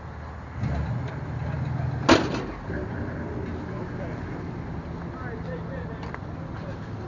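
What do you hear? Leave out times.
Car engines running at idle in a lot.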